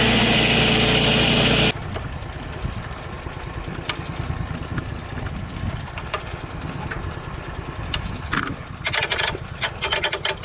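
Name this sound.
sawmill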